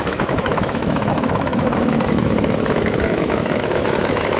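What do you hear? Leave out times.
Vintage Vespa-style scooters running at road speed in a group, their engine note mixed with road and wind noise heard from one of the moving scooters.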